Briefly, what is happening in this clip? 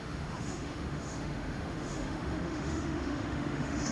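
Small finches calling.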